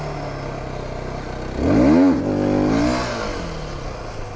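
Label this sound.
motorcycle engine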